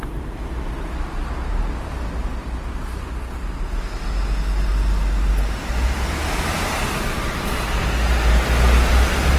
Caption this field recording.
Recording of the RER trains driving on the bridge just above. Just after, I read the very stupid things written on the walls, as a completely wacky poem.